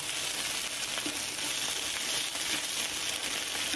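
Slices of pork belly sizzling steadily on a hot grill, with scattered small pops and crackles of fat.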